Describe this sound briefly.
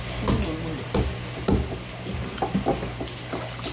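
Kitchen knife knocking and scraping on a wooden cutting board while a raw fish is filleted by hand: a scattering of irregular knocks and clicks.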